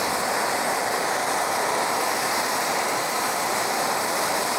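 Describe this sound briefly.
A few clicks.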